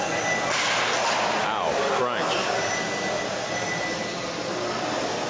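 Electric 1/12-scale RC race cars whining around a carpet track in a large echoing hall, with a burst of hiss about half a second in and then a falling whine around one and a half seconds in as a car slows.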